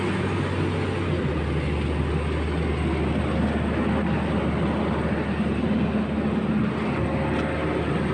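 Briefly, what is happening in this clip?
Excavator's diesel engine running, just started on a newly fitted starter.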